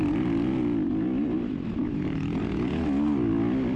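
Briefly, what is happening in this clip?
Dirt bike engine revving up and down again and again through the gears as it is ridden round a track, heard from on the bike.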